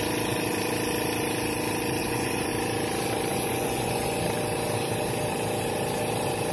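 Ultimate EZ Milker's vacuum system running steadily with a constant hum and hiss, drawing colostrum from the cow's teat into the collection bottle.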